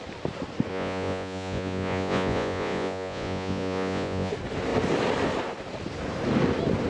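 Snowboard sliding and carving over slushy spring snow: a rushing scrape that swells and eases every couple of seconds, with wind buffeting the microphone.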